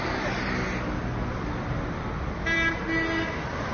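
Steady road traffic noise, with a vehicle horn giving two short toots about three quarters of the way through.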